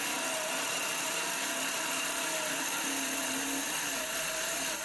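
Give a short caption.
A belt-driven 775 DC motor power spindle running at 16 volts, drilling a 17/64-inch hole with the drill under load, its pitch wavering slightly as it cuts.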